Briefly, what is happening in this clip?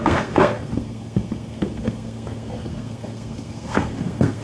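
Kuvasz puppy at play.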